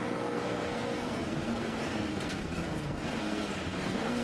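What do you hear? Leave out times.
Opel Manta historic rally car's engine heard from inside the cabin, driving hard on a gravel stage.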